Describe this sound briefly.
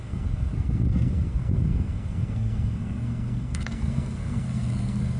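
Boat engine idling with a steady low hum.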